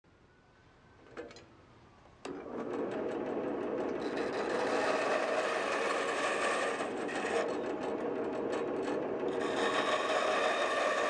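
Band saw cutting through a slab of black pipestone. After a small knock, a loud, steady, harsh cutting noise starts suddenly about two and a half seconds in and continues.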